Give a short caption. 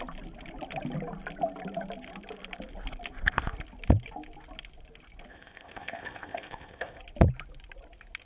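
Underwater recording of a freediver exhaling a bubble ring.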